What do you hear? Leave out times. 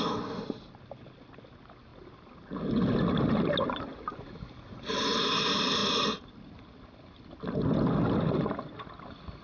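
Scuba diver breathing through a regulator: each inhale is a short hiss through the demand valve, and each exhale is a longer low gurgle of bubbles.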